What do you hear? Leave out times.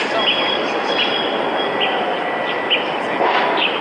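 Outdoor ambience.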